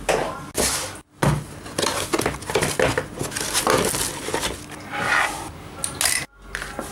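Cardboard box of medical masks being handled on a wooden desk: a quick run of taps, knocks and crinkling rustles, broken twice by brief dropouts where the sound cuts out.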